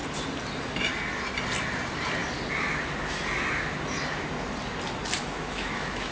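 Fingers mixing rice and curry on a plate, with sharp clicks as the fingers knock against the plate. Several short high calls sound in the background between about a half and three and a half seconds in.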